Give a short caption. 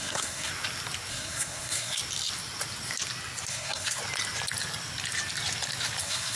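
Macaque chewing juicy fruit right at the microphone: irregular wet smacks and sharp mouth clicks over a steady low hum.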